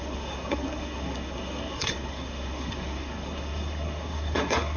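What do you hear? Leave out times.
A few sharp clicks and clatters of a small metal kettle being handled on a camp gas stove.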